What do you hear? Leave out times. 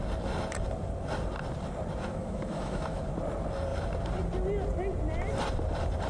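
Wind buffeting the microphone, a steady low rumble that grows slowly louder.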